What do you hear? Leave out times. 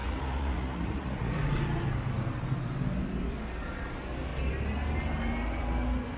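Street traffic.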